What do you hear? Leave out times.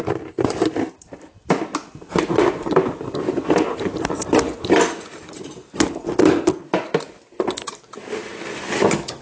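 Handling noise: irregular knocks, clicks and scrapes with rustling in between, as the camera is moved about and things are set down in a kitchen.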